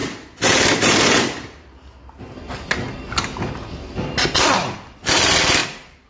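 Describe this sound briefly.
Pneumatic impact wrench hammering in a series of short bursts.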